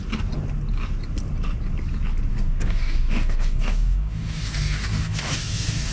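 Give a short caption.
A man bites into a crunchy chicken sandwich and chews it, with crunching mouthfuls throughout.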